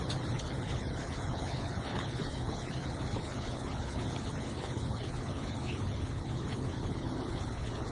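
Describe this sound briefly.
KamAZ truck's diesel engine running under load as the truck ploughs through deep slush and snow, with slush churning around the wheels and wind buffeting the microphone.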